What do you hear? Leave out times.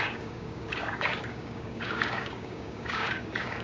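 Underwater ambience.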